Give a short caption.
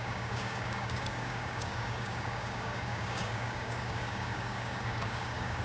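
Metal tongs tossing spaghetti in tomato meat sauce in a pot: faint, scattered taps and stirring over a steady low hum.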